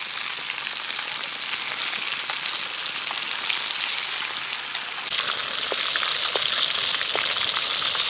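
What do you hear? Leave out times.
Whole red-chilli-marinated fish deep-frying in hot oil in a kadhai.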